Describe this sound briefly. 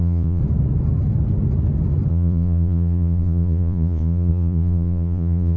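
Steady low rumble inside an airliner's cabin as it taxis, with engine noise and the rolling of the landing gear heard over the wing.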